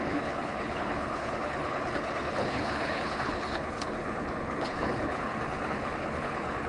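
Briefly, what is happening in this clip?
Road traffic: a steady wash of passing vehicles.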